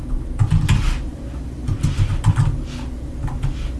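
Computer keyboard being typed on: three short runs of keystrokes with pauses between.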